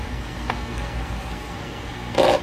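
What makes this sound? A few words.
dog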